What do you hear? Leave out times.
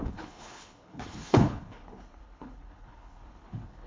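A saw cutting firewood.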